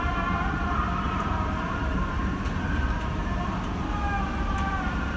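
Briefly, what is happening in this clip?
Mercedes-Benz Travego coach's diesel engine running under way, a steady low drone heard from the driver's seat in the cab.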